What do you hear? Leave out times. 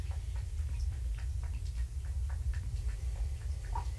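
Steady low hum with many faint, irregularly spaced small ticks and clicks over it.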